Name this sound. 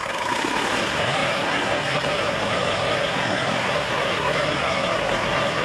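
lawn mower engine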